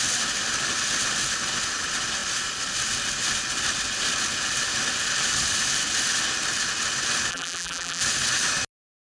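Steady rush of wind and road noise from a motorcycle at freeway speed, heard through a camera mounted on the bike, with no clear engine note standing out. It cuts off abruptly about eight and a half seconds in.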